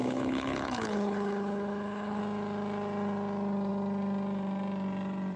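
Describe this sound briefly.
Engine revving, held at a high steady pitch.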